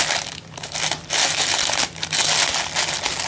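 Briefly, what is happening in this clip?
Plastic poly mailer shipping bags crinkling as hands handle them and pull at one to open it: a dense run of irregular crackles.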